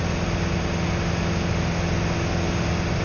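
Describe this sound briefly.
Single-engine light aircraft's piston engine and propeller running steadily in flight, heard inside the cabin as a constant even-pitched drone.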